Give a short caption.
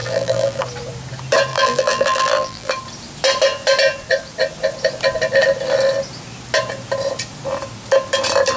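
Metal tin can pushed and rolled along the ground by a cockatoo's beak.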